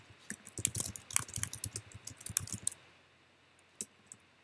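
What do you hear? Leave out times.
Computer keyboard being typed on in quick bursts of keystrokes.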